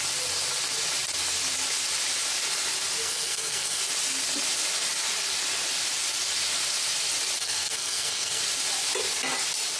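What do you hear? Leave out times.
Gujia pastries deep-frying in refined oil in an aluminium kadhai: a steady sizzle.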